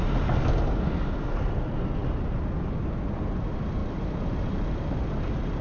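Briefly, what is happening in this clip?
Car driving through city traffic: steady road noise with a low engine hum.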